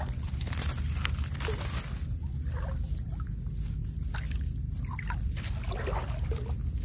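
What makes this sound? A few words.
water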